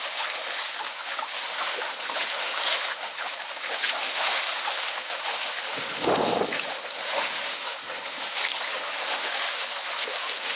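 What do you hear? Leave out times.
Water lapping and trickling close against a moving kayak, a steady splashy hiss with scattered small drips and clicks.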